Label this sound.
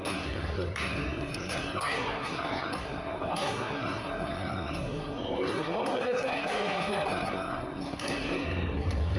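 badminton racket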